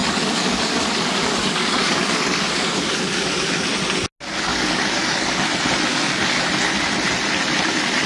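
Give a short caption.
Waterfall pouring close by.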